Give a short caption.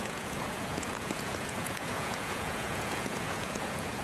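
Heavy wet snow falling on the enclosure, a steady hiss with scattered sharp taps of drops and flakes hitting surfaces.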